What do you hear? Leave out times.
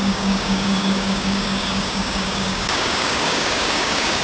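Steady rush of river water running over rocks through a gorge.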